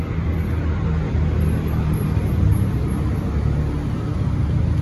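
Steady low rumble with a hiss above it: background noise, with no distinct event standing out.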